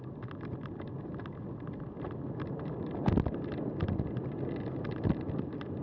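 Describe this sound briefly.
Cannondale bicycle rolling along a path: steady tyre and wind rumble, sprinkled with frequent sharp clicks and rattles from bumps.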